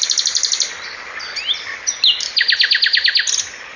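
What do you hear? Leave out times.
Lovebirds chirping: shrill, high-pitched chirps in rapid trains and bursts, breaking off now and then.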